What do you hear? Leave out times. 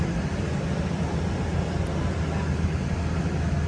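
Steady running noise of a light rail car in motion, heard from inside the car: an even low hum and rumble of the train travelling along the track.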